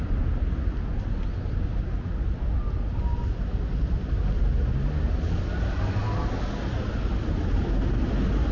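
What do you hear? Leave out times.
City road traffic.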